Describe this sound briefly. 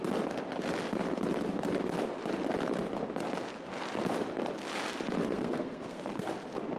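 Many fireworks and firecrackers going off at once in a dense, unbroken crackle of bangs and pops.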